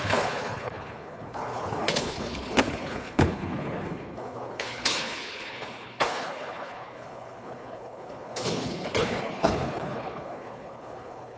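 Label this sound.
skateboard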